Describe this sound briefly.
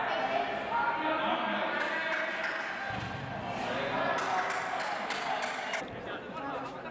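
Indistinct voices of players calling out on a soccer pitch.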